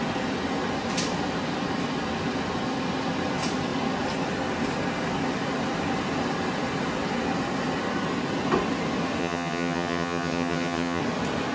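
A steady rush of machine-blown air, like a fan or blower running continuously, with a few brief high ticks or swishes over it.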